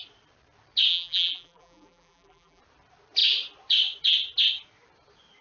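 Caged kutilang sutra, a yellow-and-black bulbul, giving short, loud chirping calls: one at the start, a quick pair about half a second in, then a run of four about three seconds in.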